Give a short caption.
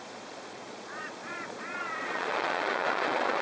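Silver gulls giving several short, arching squawks in quick succession.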